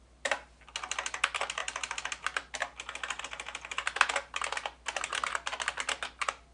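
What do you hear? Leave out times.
Typing on a computer keyboard in bursts.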